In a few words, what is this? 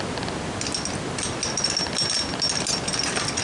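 bolt and nut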